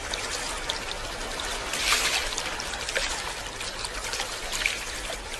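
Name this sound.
ocean waves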